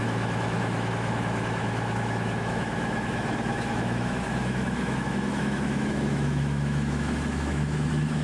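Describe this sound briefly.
A train standing at the platform with its engine or traction equipment running steadily, with several held tones.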